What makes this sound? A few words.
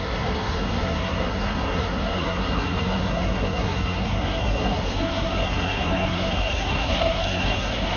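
freight train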